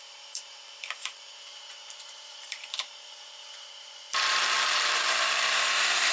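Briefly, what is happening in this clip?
Drill press running with a spade bit boring through a glued-up plywood block.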